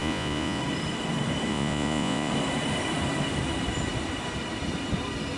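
TransPennine Express multiple-unit passenger train rolling past along the platform: a steady rumble of wheels on rail with a faint steady whine above it.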